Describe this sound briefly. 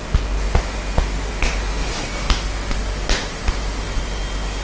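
Cupped hand patting the top of the head through thick hair.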